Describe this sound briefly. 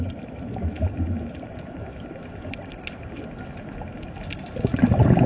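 Scuba diver's regulator breathing underwater.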